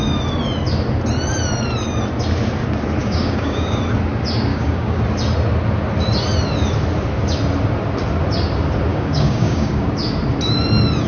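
Kittens mewing: high, thin cries that rise then fall in pitch, about five clear ones with fainter short mews between, over a steady low background hum.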